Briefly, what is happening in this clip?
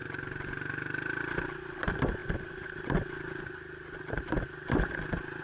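Dirt bike engine running steadily at low revs.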